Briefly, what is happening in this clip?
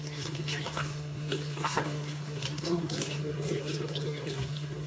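A silicone spatula stirs fish pieces through thick masala in a non-stick frying pan, making soft scrapes and small wet crackles as the masala fries. A steady low hum runs underneath.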